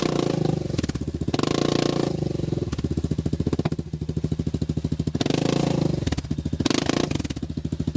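Yamaha Grizzly 700 ATV's single-cylinder engine working under load, revving up and easing off again several times as the quad crawls over rough ground.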